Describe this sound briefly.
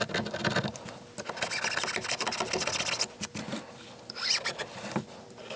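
Shattered back glass on an iPhone 12 crackling and grating as it is chipped and scraped off the frame with a pointed metal tool. There is a run of quick clicks.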